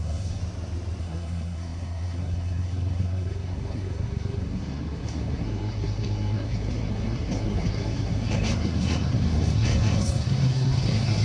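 MBTA commuter rail train passing close by: coaches roll past over a steady low engine drone that grows louder toward the end as the diesel locomotive nears. A run of rapid wheel clicks comes about two-thirds of the way in, and a high whine rising in pitch enters near the end.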